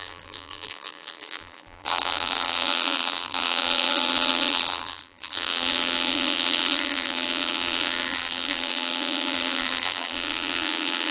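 Blender motor chopping a jar packed with scrap PLA 3D-printer filament, starting about one and a half seconds in after a spell of rapid clicking. It runs in several spells of a few seconds each, its pitch sagging at the end of each one, and cuts out almost completely once, just before the middle.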